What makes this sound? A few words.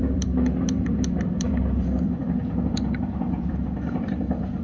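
machine hum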